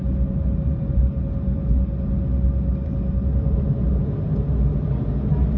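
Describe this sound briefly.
Jet airliner cabin noise while taxiing: a steady low rumble from the engines at taxi power.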